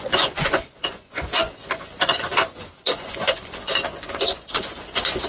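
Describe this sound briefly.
Irregular metallic clicks and clinks of a hand wrench working the 3/8-inch nuts and bolts that hold the cast-iron Kohler K-series engine's wide-base oil pan to the garden tractor's frame.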